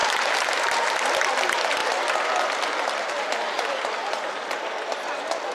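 Audience applauding: dense clapping that gradually thins out and grows quieter.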